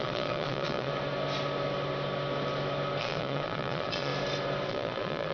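Electric motor turning the steel roller drum of an oral thin film strip machine: a steady hum with a few faint, scattered light ticks.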